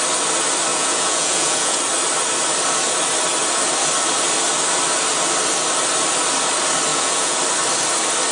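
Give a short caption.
Gas torch flame hissing loudly and steadily while it heats the seized nuts and studs on a cast-iron steam waggon regulator body to free them.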